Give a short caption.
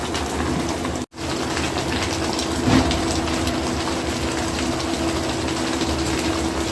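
Thick dal and potato curry simmering in a steel kadai over a gas burner: a faint steady hiss with scattered small bubbling pops.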